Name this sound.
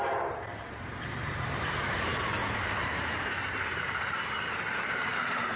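passenger train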